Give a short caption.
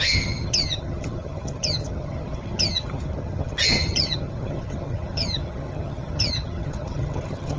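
A caged Swinhoe's white-eye chirping steadily.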